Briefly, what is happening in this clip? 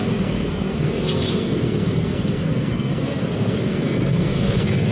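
Motor vehicle engines and road traffic running steadily, with constant road noise.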